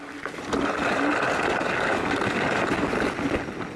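Electric scooter rolling off over dry dirt and gravel, its tyres crunching with scattered small clicks of grit. The sound grows over the first second, then fades as it moves away.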